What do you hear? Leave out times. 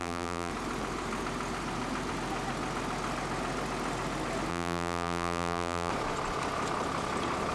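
Engine of a 6x6 Praga trial truck running steadily under load at low speed as the truck crawls through deep ruts.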